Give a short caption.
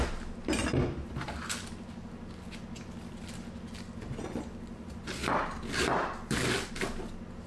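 Kitchen knife cutting a cabbage on a plastic cutting board: a few single cuts.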